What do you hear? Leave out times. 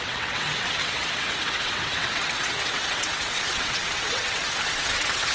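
Steady rain falling on rooftops and a flooded street, a continuous even hiss of rain.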